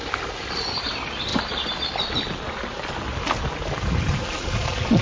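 Steady splashing and trickling of water from a garden pond's waterfall feature, with faint bird chirps a second or two in.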